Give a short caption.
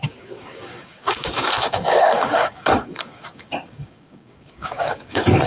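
Shrink-wrapped cardboard trading-card box being handled: it is laid down, slid and picked up, making irregular scrapes, rubs and sharp knocks.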